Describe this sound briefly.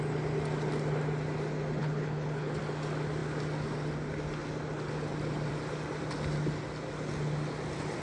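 60 hp outboard motor running at a steady low speed, pushing the boat along, with wind on the microphone.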